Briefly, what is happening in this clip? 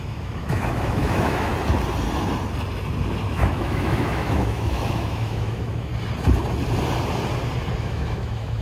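Small waves breaking and washing up a sandy beach.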